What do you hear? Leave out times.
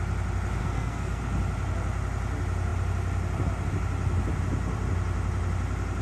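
Fishing boat's engine running steadily under way, a loud low hum under a rushing wash.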